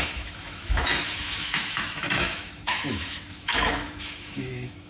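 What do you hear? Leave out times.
Kitchen clatter: plates, a cup and cutlery knocked and set down in a string of short clicks and knocks, over the faint sizzle of a potato galette frying in olive oil.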